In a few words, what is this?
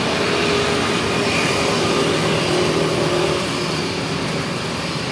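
ambient noise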